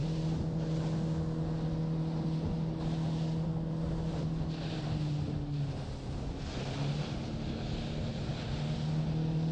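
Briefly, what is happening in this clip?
A fishing boat's motor running under way, with water rushing past the hull and wind on the microphone.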